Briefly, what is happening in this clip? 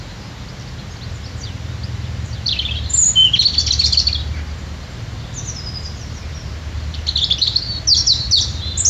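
Small birds chirping and singing in short, scattered phrases over a faint, steady low rumble of road traffic.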